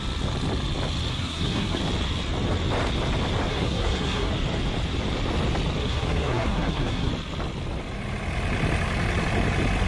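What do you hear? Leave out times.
Massey Ferguson tractor diesel engines running steadily as one tractor tows another's heavily loaded trolley.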